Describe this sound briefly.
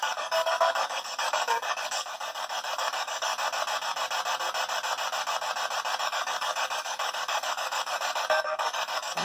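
P-SB7 spirit box scanning through radio frequencies and playing through a small foam-covered speaker: a steady, harsh static hiss, thin with no bass, broken now and then by short chopped fragments of radio sound.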